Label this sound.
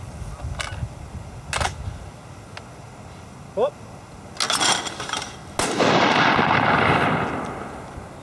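shotgun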